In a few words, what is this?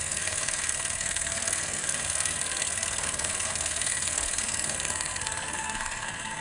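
model steam engine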